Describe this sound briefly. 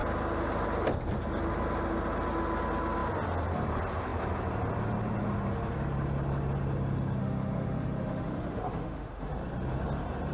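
Atlas 1602 wheeled excavator's diesel engine running, with a high whine over it that bends in pitch several times and an engine note that changes as the boom and bucket are worked.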